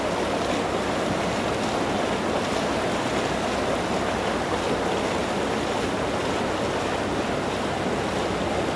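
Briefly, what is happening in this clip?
A steady, unbroken rush of fast-flowing water, even in level throughout.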